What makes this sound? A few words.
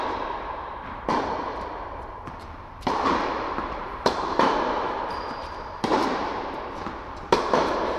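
tennis ball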